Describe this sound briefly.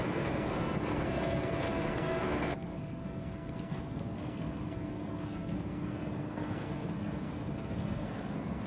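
Vervaet self-propelled sugar beet harvester running steadily as it lifts beet, its engine and lifting gear making a continuous drone.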